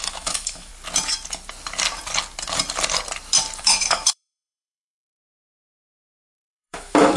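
Metal tongs clinking and scraping against a stainless steel pot while tossing sauce-coated fried chicken pieces, in scattered irregular clicks. The sound cuts off to dead silence about four seconds in.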